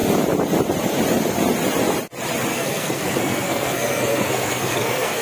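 Heavy rain pouring down in strong, gusting wind: a steady rush of rain and wind. The sound drops out for an instant about two seconds in.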